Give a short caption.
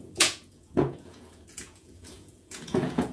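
Scattered clicks and knocks of a folding hex key and metal stapler parts being handled on a wooden workbench while screws are taken out of the air stapler, about half a dozen sharp taps at uneven intervals.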